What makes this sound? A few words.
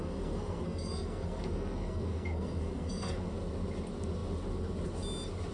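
elevator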